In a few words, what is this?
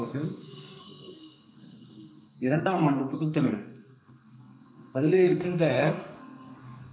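male speech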